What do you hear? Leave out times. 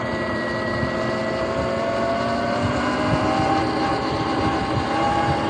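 Sur-Ron X electric dirt bike riding along, its motor and chain drive whining.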